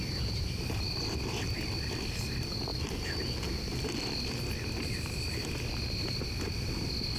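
Crickets chirping in a steady high trill that swells and fades about once a second, with a fainter, lower trill beneath it.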